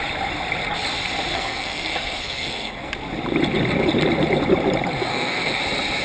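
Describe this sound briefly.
Muffled underwater sound through a GoPro housing.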